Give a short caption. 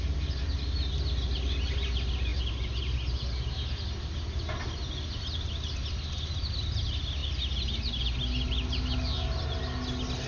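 Many small birds chirping and trilling all through, over a steady low rumble.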